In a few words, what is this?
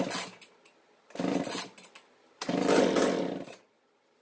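chainsaw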